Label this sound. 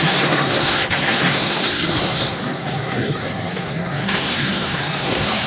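spray gun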